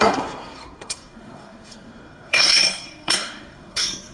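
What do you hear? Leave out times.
Hand-lever bench shear cutting sheet steel.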